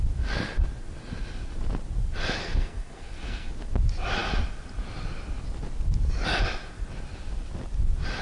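A man's breathing as he does bodyweight air squats, one noisy breath roughly every two seconds in time with the reps.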